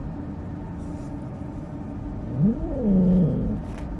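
A cat gives one drawn-out meow about two and a half seconds in, rising in pitch and then falling and holding, over a steady low hum.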